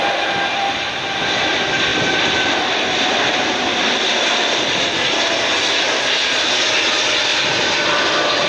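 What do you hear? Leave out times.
Boeing 787 jetliner's twin turbofan engines at takeoff power as it climbs out after liftoff: a steady, loud jet noise with faint engine tones that slowly drift down in pitch.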